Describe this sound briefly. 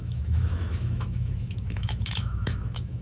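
Light plastic and metal clicks and clacks from handling Beyblade Metal Fight parts, a red clear plastic wheel being fitted onto a metal fusion wheel, scattered irregularly over a steady low hum.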